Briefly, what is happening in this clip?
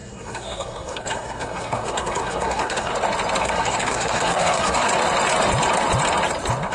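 Diesel engine of a two-wheel power tiller being hand-cranked: a few clicks as the crank engages.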